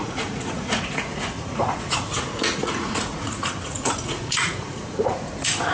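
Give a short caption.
Close-miked chewing of sushi: wet mouth sounds with sharp clicks and smacks at irregular intervals.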